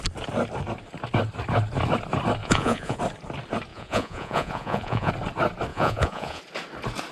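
Irregular crackling, rustling and knocking as a pole saw works at a dead tree limb among branches and leaves, stopping about six and a half seconds in.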